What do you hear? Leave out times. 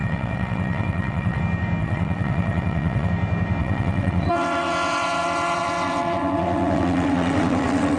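TasRail diesel locomotive 2051 hauling a long train of hopper wagons, its engine running with a steady drone.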